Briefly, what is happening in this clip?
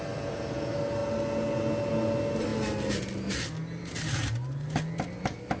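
Electric centrifugal juicer running as watercress is pushed down its chute.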